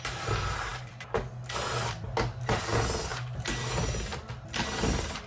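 Cordless drill/driver spinning screws out of a robot vacuum's plastic housing, in a few short runs with brief pauses between.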